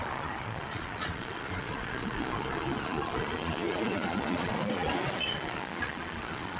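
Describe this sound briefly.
Steady roadside highway traffic: trucks, cars and motorcycles driving past.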